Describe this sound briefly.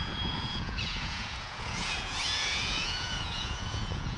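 Electric RC short-course truck (Hyper 10SC on a 3S battery with an 18-tooth pinion) running at speed: a thin, high motor whine that holds steady.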